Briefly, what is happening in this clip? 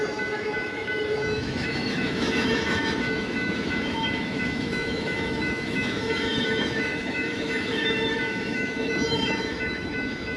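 BNSF intermodal freight train rolling through a grade crossing.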